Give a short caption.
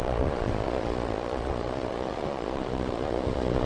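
Rough ocean surf breaking and washing over shoreline rocks, with wind rumbling on the microphone.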